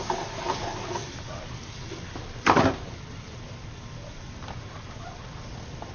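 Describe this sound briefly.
Mushrooms sizzling in a stainless steel skillet on a gas burner as their sherry vinegar and honey liquid reduces to a glaze.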